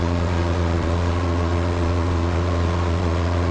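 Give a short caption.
Cessna 162 Skycatcher's four-cylinder Continental O-200 engine and propeller at full takeoff power, heard from inside the cockpit. It is a loud, steady drone that holds through the takeoff roll, liftoff and initial climb.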